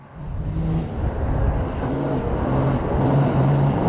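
Kia Sportage TT rally-raid car's engine running hard on a forest dirt track, quickly getting louder at the start, then loud and steady, with its engine note stepping in pitch a few times.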